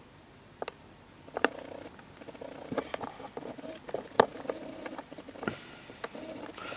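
Light handling clicks and taps at irregular intervals, roughly one every second or so, over a faint intermittent whir of the camera's zoom and focus motor.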